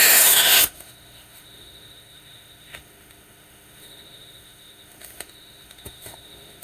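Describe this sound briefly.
New Velcro hook-and-loop fastener ripping apart as a Dexter slide sole is peeled off the shoe bottom, the grip tight.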